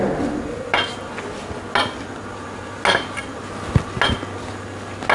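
Slow footsteps on a hard floor: a sharp step about once a second, with a low steady hum underneath.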